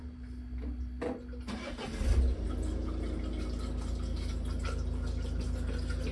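Petrol being poured from a plastic jerry can into a small plastic bottle: a couple of knocks as the can is handled, then a steady pour from about two and a half seconds in.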